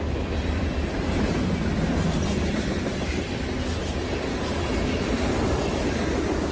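Freight train cars (tank cars, a covered hopper, flatcars) rolling past at close range: steel wheels running on the rails in a steady low rumble.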